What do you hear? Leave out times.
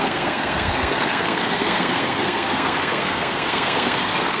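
A creek rushing steadily beneath a wooden plank footbridge, with a few faint knocks of footsteps on the planks.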